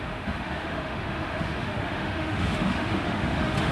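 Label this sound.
freight train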